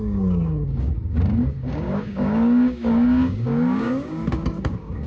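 VR6 engine revved hard through its exhaust in repeated blips, the pitch climbing and falling. It is held high for about a second near the middle, then drops away, with a few sharp cracks near the end.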